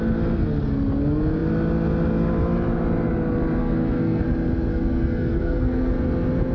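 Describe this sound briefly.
Arctic Cat snowmobile engine running under way, holding a steady pitch for long stretches.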